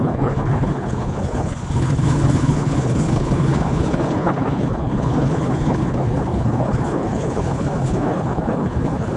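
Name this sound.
motorcycle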